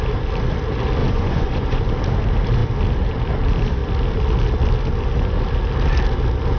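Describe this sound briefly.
Wind buffeting the camera microphone while riding down a road: a steady low rumble with a few faint ticks scattered through it.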